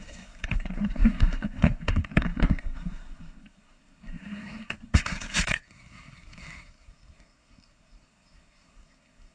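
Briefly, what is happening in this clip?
Longboard wheels rolling fast over a loose-dirt trail, a rough rumble and rattle of knocks from the bumps, louder in two stretches.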